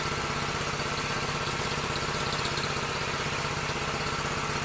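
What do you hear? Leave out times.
A small engine running steadily, with an even drone that does not change.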